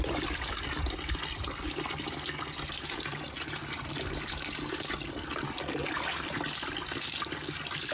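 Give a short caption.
Water running and splashing as a dog is washed.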